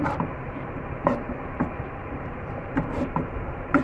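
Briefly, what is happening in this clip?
A spatula stirring chickpeas in a frying pan, with irregular taps and short scrapes against the pan over a steady low hiss.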